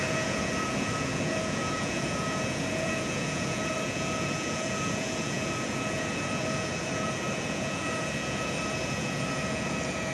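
Airbus A320-family airliner's jet engines running at idle during pushback by a tug: a steady rushing noise with a high whine made of several steady tones.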